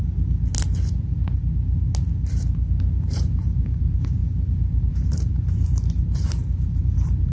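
Green slime squeezed and stretched in the hands, making irregular small clicks and pops, with one sharper pop about half a second in. A steady low hum runs underneath.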